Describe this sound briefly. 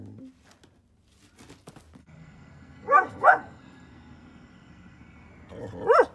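A Bedlington whippet lurcher vocalising in a string of sounds.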